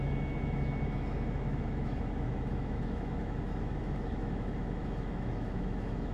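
A car-carrier truck's engine idling with a steady low rumble.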